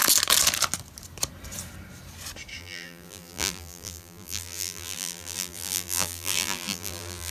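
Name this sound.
booster pack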